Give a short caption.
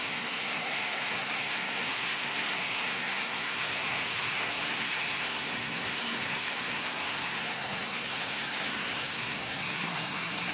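HO-scale model freight train, a Life-Like GP38 diesel model pulling freight cars, running on the layout's track: a steady whir of the locomotive's motor and wheels rolling on the rails, with a low hum.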